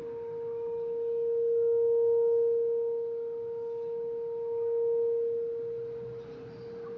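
Federal Signal 2001-130 rotating outdoor warning siren sounding its steady alert tone. The pitch holds level while the loudness swells and fades twice as the rotating horn sweeps past.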